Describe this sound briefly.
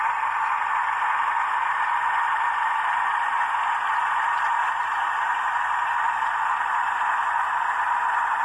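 OO gauge model freight train rolling past, its wagon wheels giving a steady hiss on the track.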